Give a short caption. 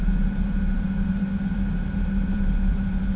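Airbus A320 flight-deck noise in the climb: a steady drone of engines and airflow, with a low hum and a faint steady higher tone.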